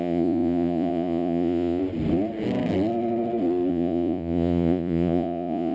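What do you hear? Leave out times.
Motocross bike engine revving hard and shutting off again and again.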